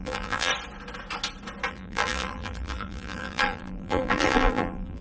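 Hard clear-plastic food dehydrator trays clacking together as they are stacked back into place, with about half a dozen sharp, irregular knocks.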